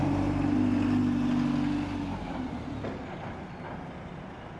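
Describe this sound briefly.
Road traffic passing. Two vehicles go by, each swelling and fading.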